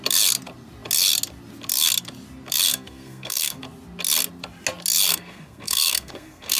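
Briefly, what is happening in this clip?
Ratchet wrench tightening a caster wheel's mounting nut.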